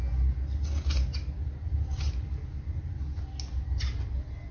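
Large tailor's shears snipping through cotton cloth, a handful of separate cuts a second or so apart, trimming the excess fabric off a stitched strip panel. A low steady hum runs underneath.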